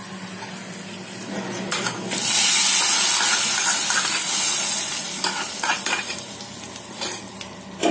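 Hot oil tempering of mustard seeds, dried red chillies, shallots and curry leaves sizzling as it is poured into hot sambar: a loud hiss starts about two seconds in and dies away over the next few seconds. A metal spoon clinks and scrapes against the small pan.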